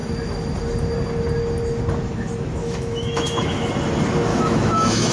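A Moscow-2020 (81-775/776/777) metro train standing at a station platform: a steady low rumble and hum from its onboard equipment, with a few light clicks. Near the end comes a short, loud burst of hiss.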